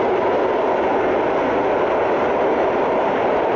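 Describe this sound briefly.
Long intermodal freight train rolling past, with a steady, loud rumble of wheels on rail. It is pulled by two electric locomotives, a Siemens ES64F4 and a Vectron, and its wagons carry lorry semi-trailers.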